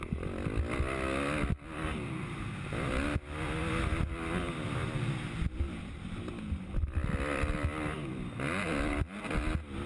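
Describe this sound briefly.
250-class motocross bike engine at race pace, heard from the rider's helmet: its pitch sweeps up and down over and over as the throttle is opened and chopped, with frequent brief drops in level between the pulls.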